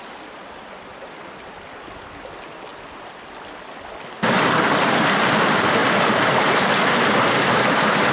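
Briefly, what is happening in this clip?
Mountain stream flowing.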